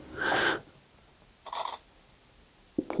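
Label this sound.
handling noise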